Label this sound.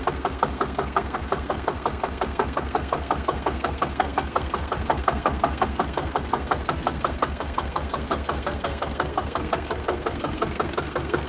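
tractor engine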